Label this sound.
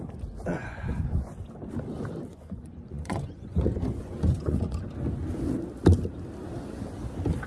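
paddle boat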